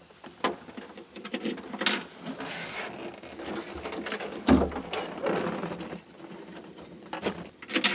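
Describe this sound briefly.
Knocks and clatter of the mini excavator's cab door and seat.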